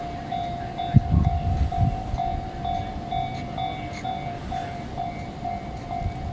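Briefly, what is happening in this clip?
Distant electric train approaching slowly through the station yard.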